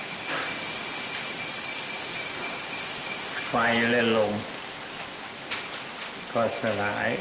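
Steady, fairly loud hiss of an old tape recording, with a thin steady high tone running under it. A man's slow speech in Thai breaks through twice, briefly about halfway in and again near the end.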